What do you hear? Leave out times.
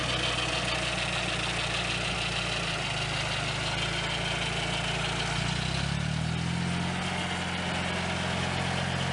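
John Deere 1520 tractor's three-cylinder gasoline engine running, its speed rising and falling a few times as the throttle is moved.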